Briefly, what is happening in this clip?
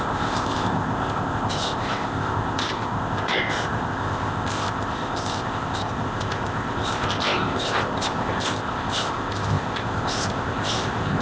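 Hand tools clinking against a lawn tractor's small engine while the spark plug is refitted.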